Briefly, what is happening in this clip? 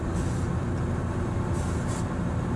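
Steady low hum of running commercial refrigeration equipment, a compressor and condenser fans, with a few faint rustles and scrapes from wire being handled.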